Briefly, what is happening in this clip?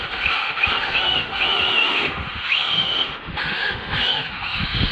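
ARRMA Limitless RC car's electric motor whining up and down in pitch again and again as the throttle is worked during a high-speed run, over a rushing noise of tyres and wind.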